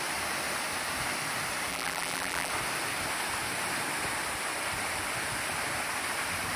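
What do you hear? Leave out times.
Waterfall falling onto a shallow rock pool: a steady, unbroken rush of splashing water.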